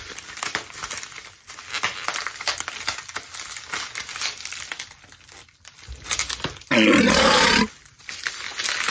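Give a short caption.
Bubble wrap and plastic film crinkling and rustling as they are pulled off a potted plant.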